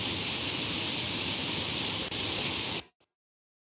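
Loud, steady hiss of static in a video-call audio feed, lasting about three seconds and then cutting off suddenly into dead silence.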